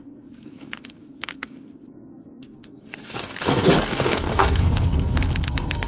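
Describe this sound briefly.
Knitting needles clicking and scraping through hair, sharp and irregular, sparser in the quieter middle.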